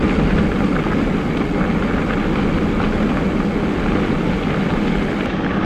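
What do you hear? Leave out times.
Steady rushing of wind on the microphone mixed with mountain-bike tyres rolling over a gravel road on a descent, with faint small ticks and rattles throughout.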